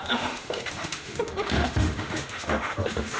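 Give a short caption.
A dog whimpering and whining.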